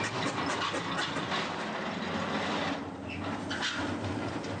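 1906 H.K. Porter compressed-air mine locomotive under way: a steady rush of exhausting air broken by rapid sharp ticks as it rolls along the rails, easing a little about three seconds in.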